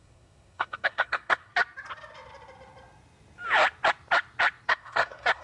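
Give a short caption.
Wild turkey calling in three loud bursts of sharp, quick notes.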